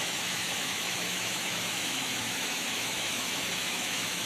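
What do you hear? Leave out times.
Oil mill machinery running while crushing dried coconut (copra) into oil: a loud, steady mechanical noise with a faint low hum.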